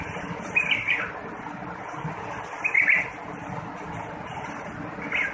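A bulbul chirping in three short bursts about two seconds apart, over a steady background hiss.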